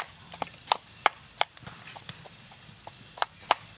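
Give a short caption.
A metal spoon clinking against a stainless steel bowl while mashing boiled potatoes.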